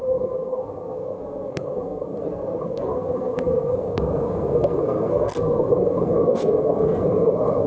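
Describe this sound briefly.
Muffled underwater pool noise picked up by a submerged camera.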